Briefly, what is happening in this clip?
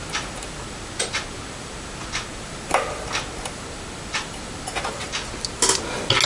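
Scattered light metal clicks and taps as the wire lead of a thermal fuse is bent with pliers and fitted against the dryer's metal heating-element bracket.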